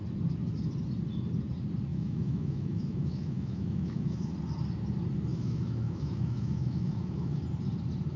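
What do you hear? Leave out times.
Steady outdoor lakeside ambience with a low, even rumble and a continuous high hiss.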